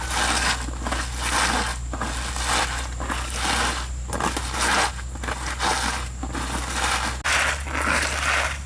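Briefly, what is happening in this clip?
Hands rubbing and squeezing chopped genjer (yellow velvetleaf) stems against a woven bamboo basket.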